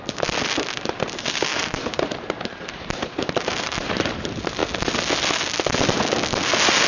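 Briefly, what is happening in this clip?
Many fireworks and firecrackers going off at once: a constant run of bangs and cracks.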